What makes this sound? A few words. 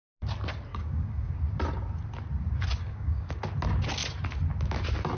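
basketball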